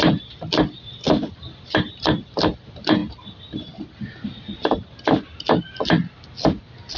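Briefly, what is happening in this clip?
A kitchen knife chopping onion on a thick wooden chopping block.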